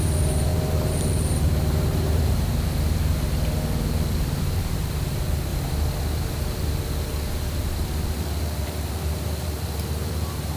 Entrelacs, France - murmures d'insectes
Parking du chalet belvédère du Sapenay, quelques insectes arboricoles, passage d'un avion de tourisme .